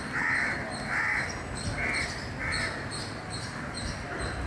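A crow cawing repeatedly, about four caws spaced under a second apart in the first three seconds, over a steady low background rumble.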